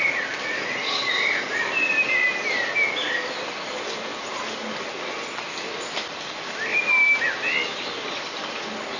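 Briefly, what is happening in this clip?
Wild birdsong.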